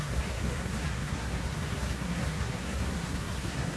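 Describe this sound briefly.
Steady rush of floodwater churned up by a vehicle's tyres as it drives through a flooded road, heard from inside the cabin over a low engine rumble.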